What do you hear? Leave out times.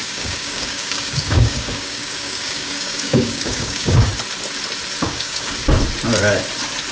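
Eggs frying in oil in a metal wok, sizzling steadily.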